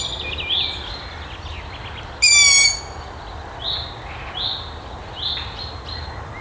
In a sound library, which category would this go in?
Soundscapes > Nature